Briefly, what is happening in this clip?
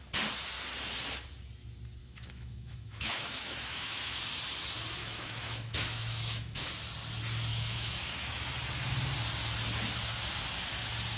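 Compressed-air spray gun spraying thick polyester primer.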